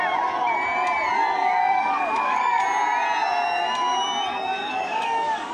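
A large crowd shouting and cheering with many overlapping voices, some rising to high whoops. A few sharp cracks sound through it.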